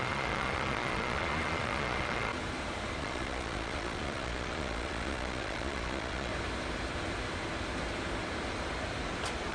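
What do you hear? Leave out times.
Steady rushing background noise on a Boeing 787 flight deck, the roar of air conditioning and airflow.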